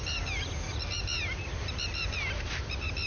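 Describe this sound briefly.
Birds calling in farmland.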